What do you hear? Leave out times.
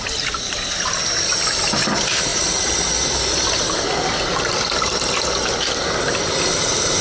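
Pot of vegetable soup cooking, its liquid bubbling and sloshing steadily, with a few sharp knocks against the pot scattered through.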